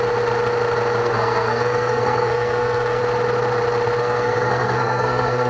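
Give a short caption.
Cheerson CX-20 quadcopter's brushless motors and propellers running steadily in flight, heard from the camera on board.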